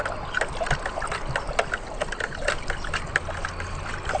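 Water sloshing and splashing as it is stirred hard in circles in a plastic 5-gallon bucket, with many small irregular splashes.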